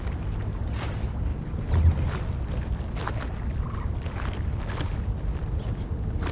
wugu, New Taipei City - The sound of the waves